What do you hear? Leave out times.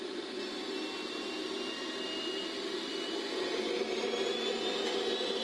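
Model jet turbine spinning without lighting, in its cool-down cycle after a failed start: a steady rushing whine whose pitch slowly climbs.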